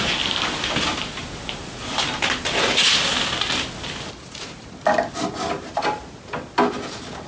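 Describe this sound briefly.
Steel band saw blade being handled and fitted over the cast-iron wheels of an antique hand-powered band saw. Irregular clinks, taps and rubbing of the blade and gloved hands on metal and wood.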